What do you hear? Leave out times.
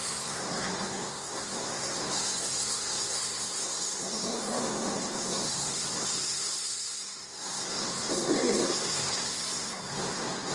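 Steam hissing steadily from the open cylinder drain cocks of Avonside 0-4-0T Marchlyn, a small narrow-gauge quarry tank locomotive, as it moves slowly along the track.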